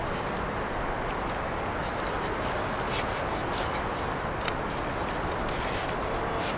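Wooden poles knocking and rubbing against each other as a cord-lashed three-pole tripod is opened out, with a few short sharp clicks, over a steady background hiss.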